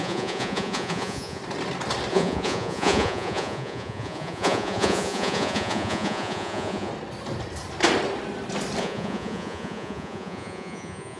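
Natural-gas-powered automated side-loader garbage truck running steadily while its hydraulic arm lifts a wheeled trash cart, dumps it and sets it down. Several sharp clanks and bangs sound over the engine as the cart and arm knock against the truck.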